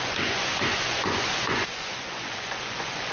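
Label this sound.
tool strikes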